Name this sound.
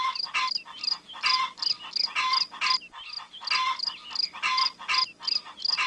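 insects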